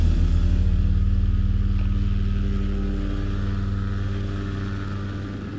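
Paramotor engine and propeller running at full power for takeoff, a steady drone that eases a little about five seconds in.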